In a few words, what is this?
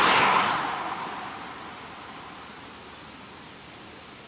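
motorcycle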